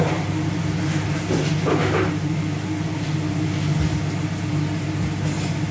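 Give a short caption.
A cooking spoon clinking and scraping against a pan in irregular clicks while the food is mixed.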